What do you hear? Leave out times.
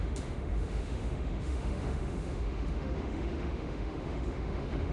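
R179 subway train running at speed, heard from on board.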